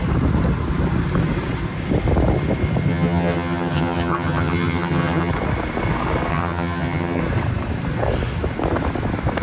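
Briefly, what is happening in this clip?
Wind rushing over the microphone with the steady low rumble of a moving vehicle on a street.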